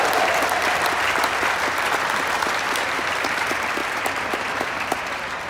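Spectators clapping, a dense patter of many hands that slowly dies away toward the end.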